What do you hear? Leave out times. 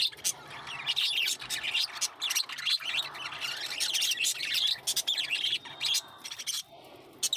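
A flock of budgerigars chirping and chattering, many quick high calls overlapping almost without a break, with a few short lulls.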